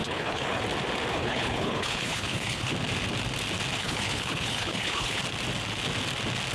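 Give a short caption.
Heavy rain, heard in several clips cut together, the first part from inside a car with rain on the windscreen, over a steady low rumble. The sound changes abruptly at each cut. Late on the low rumble drops away, leaving only the hiss of rain.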